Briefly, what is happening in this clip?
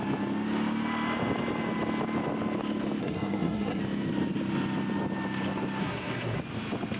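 Motor vehicle engine running at a steady pitch while driving, with occasional light rattles or knocks.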